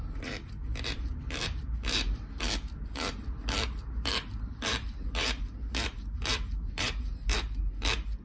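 Cloth rubbed back and forth over the end of a pool cue, about two strokes a second, burnishing the leather tip.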